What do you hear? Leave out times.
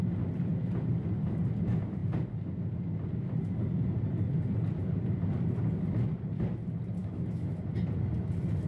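Electric heritage tram of Birkenhead Corporation Tramways running along the track, heard from inside its wooden saloon: a steady low rumble with the wheels knocking over the rails every so often.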